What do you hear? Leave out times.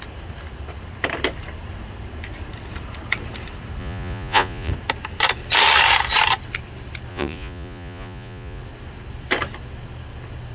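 Clicks, clinks and scraping of hand tools and metal parts as an aluminium turbo charge pipe is worked loose and pulled off.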